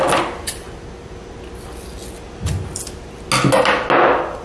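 Duct tape being pulled off its roll and cut with scissors: small clicks of handling, then two short ripping rasps about three and a half and four seconds in, the second the loudest.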